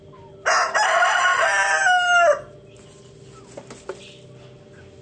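Rooster crowing once, a single crow of about two seconds that drops in pitch at the end.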